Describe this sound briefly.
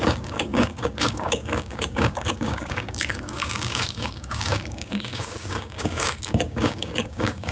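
Close-miked crunching and chewing of crispy soy-honey-glazed fried chicken (CJ Gourmet Sobaba chicken), whose sauce coating is itself crisp. There are many sharp crunches in quick succession.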